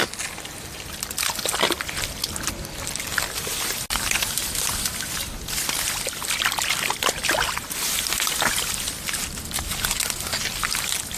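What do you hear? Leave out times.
Wet mud squelching and sloshing in short, irregular bursts as bare feet step into it and hands dig through it.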